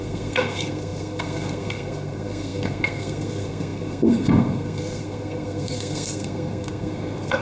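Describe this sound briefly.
Kitchen knife cutting peeled orange segments on a wooden cutting board: scattered, irregular knocks of the blade against the board.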